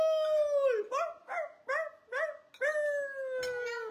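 A dog-like howl: one long held note that sags at its end, then four short falling yelps in quick succession, then another long, slowly falling note.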